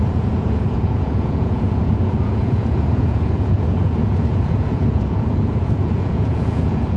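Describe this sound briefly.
Inside a NABI 40-SFW transit bus from the rear seats: its Cummins ISL9 diesel engine running, with the radiator fan on, as a steady low drone.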